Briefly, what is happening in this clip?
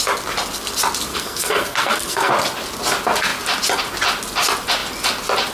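A Mystic Mondays Tarot deck being shuffled and its cards laid out one by one on a cloth-covered table: faint scattered taps and card slaps.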